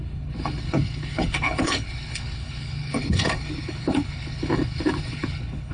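Hand ratchet and socket loosening a bolt on the window track inside a car door: irregular metal clicks and clinks in short runs, the loudest about one and a half seconds in, over a steady low hum.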